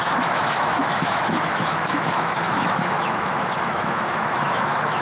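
Hoofbeats of a horse cantering on sand arena footing: soft, uneven thuds over a steady hiss.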